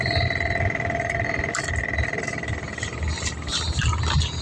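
A frog's steady, finely pulsed trill, one note with a higher overtone, fading out about halfway, with one sharp click just before two seconds in. Near the end comes rustling and knocking of a plastic bait container in a plastic bag being picked up and handled.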